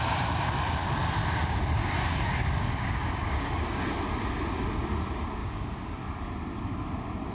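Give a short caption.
Boeing 757 jet airliner taking off.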